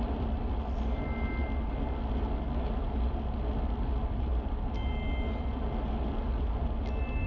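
Steady low rush of wind and rolling noise from a bicycle riding along a trail. Three short high-pitched tones, each about half a second long, come about a second in, about five seconds in and about seven seconds in.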